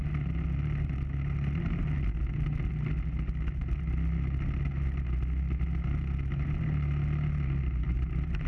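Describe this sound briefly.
KTM 990 Adventure R's V-twin engine running under way as the bike is ridden, its pitch holding fairly steady with small rises and falls.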